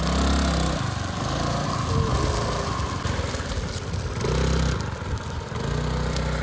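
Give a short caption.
Hero Maestro scooter's single-cylinder engine revving in about three bursts, with quieter running between them, as it spins the rear tyre wrapped in cello tape for burnouts.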